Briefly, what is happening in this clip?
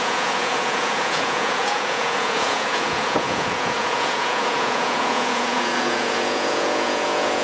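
Electric motor on a workshop special-purpose machine running with a steady mechanical hum and hiss.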